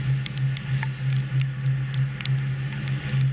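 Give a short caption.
Budapest HÉV electric suburban train running along the track, heard from the driver's cab: a steady low hum with wheel-on-rail noise and many small scattered clicks.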